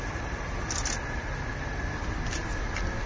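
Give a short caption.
Diesel multiple-unit train running slowly into the platform.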